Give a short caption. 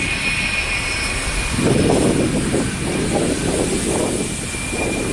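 Outdoor street ambience.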